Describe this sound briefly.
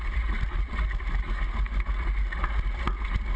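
Mountain bike riding over a rough dirt trail, heard through a handlebar-mounted GoPro in its waterproof housing: a steady, heavy rumble with constant small knocks and rattles from the bike and trail.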